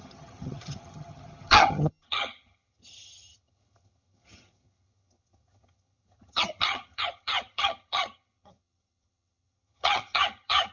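Corgi puppy barking in two quick runs of five short barks, about three a second, then one last bark near the end. Before that, a loud sharp sound about one and a half seconds in.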